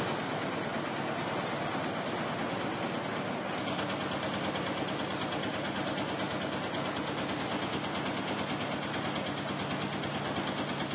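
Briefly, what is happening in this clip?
High-speed all-across perforating press punching sheet metal: a rapid, even stream of punch strokes over a steady machine hum, unchanging throughout.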